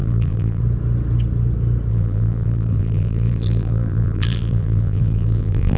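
A steady low rumbling hum with a few faint, short high chirps over it. A brief scuffle near the end, then the audio cuts off dead about five and a half seconds in as the camera's battery dies.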